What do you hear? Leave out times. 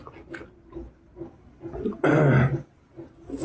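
Close-miked eating sounds of a man eating chicken curry and rice with his fingers: wet chewing, lip smacks and small mouth clicks.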